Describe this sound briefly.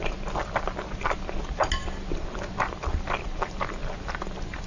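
Close-miked chewing and biting of spicy stir-fried pork skin, with many small clicks throughout.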